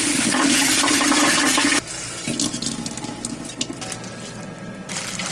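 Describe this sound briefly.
Pot of noodles boiling steadily.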